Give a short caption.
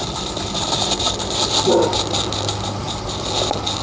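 16mm-scale live steam garden-railway locomotive running under load with a freight train, its steam exhaust hissing in quick, even beats and the wagons rattling on the track, growing louder as it draws near.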